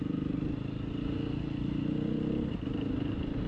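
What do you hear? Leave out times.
Trail motorcycle engine running as it is ridden along a rough grassy track, the revs rising and falling with short dips as the throttle is eased, over a constant low rumble.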